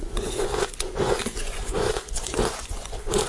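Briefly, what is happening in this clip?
A person chewing mouthfuls of crushed ice close to a clip-on microphone.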